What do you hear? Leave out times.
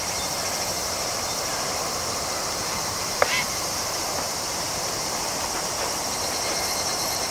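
Insects chirring steadily, several high trills overlapping, with a few brief clicks and knocks.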